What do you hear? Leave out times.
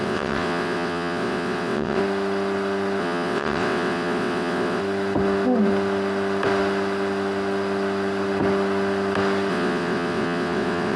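Steady electrical mains hum.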